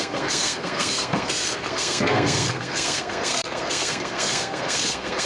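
A vertical marine steam engine built by M.C. Stephenson in 1992 running on steam, its exhaust hissing in a steady beat of about four puffs a second. There is one brief louder burst about two seconds in.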